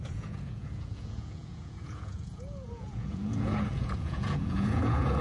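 Toyota Tacoma pickup's engine revving under load as it crawls over rocks, the pitch rising and falling with the throttle and swelling to a louder rev near the end.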